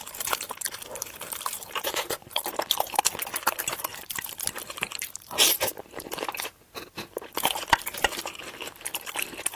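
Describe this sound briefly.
Close-miked ASMR eating of cheesy chili-loaded fries: a fast, steady run of wet, squishy chewing and mouth sounds, played at double speed, with the fork clinking now and then.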